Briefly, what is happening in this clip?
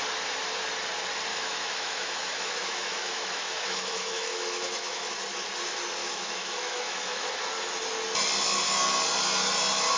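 Large angle grinder cutting through a rusty steel pipe with a 6 mm wall while the pipe is turned against the disc, a steady grinding of disc on steel.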